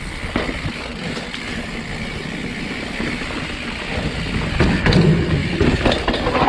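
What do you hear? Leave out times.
Specialized Status mountain bike riding fast downhill over rock slab and dirt: continuous tyre rumble with the bike rattling and clattering over bumps, and several harder knocks from bigger hits.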